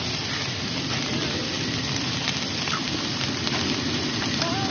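Food frying in a wok: a steady sizzling hiss with scattered small pops and crackles.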